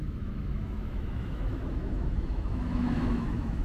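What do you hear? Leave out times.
City road traffic running steadily alongside: a low rumble of passing cars and buses.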